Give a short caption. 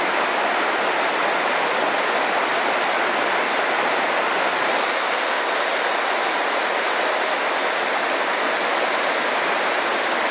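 Mountain trout stream running high, its water rushing over boulders and small cascades in a steady rushing noise.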